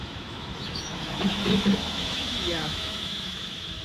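A woman laughs briefly about halfway through, over steady outdoor street noise: a low rumble, with a hiss that swells through the middle and fades near the end.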